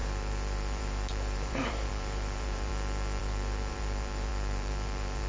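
Low steady electrical mains hum, with a faint click about a second in and another faint brief sound just before two seconds.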